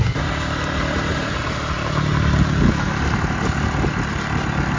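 Motorcycle engine running steadily as the bike rides along a gravel track, under a constant rushing noise.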